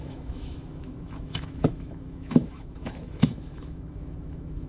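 A small bluefish being handled in a rubber landing net: about three sharp knocks and a few lighter taps over a steady low motor hum.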